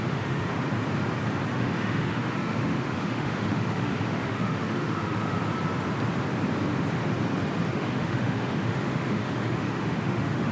Neringos sav., Lithuania - Field Near the Art Colony
Recordist: Aleksandar Baldazarski
Description: In the field near the Nida Art Colony. Subtle bird sounds in the distance, cars in the background and wind noises. Recorded with ZOOM H2N Handy Recorder.
4 August, 17:44